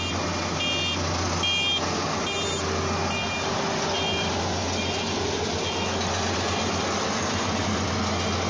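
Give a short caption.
GY4LZ-1.0 crawler combine harvester running at working speed while harvesting wheat: a loud, steady engine drone with the rushing noise of the threshing machinery.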